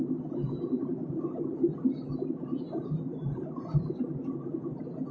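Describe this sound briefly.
Steady rumble of a jet airliner's cabin in flight, the noise of the engines and the air rushing past the fuselage heard from a window seat.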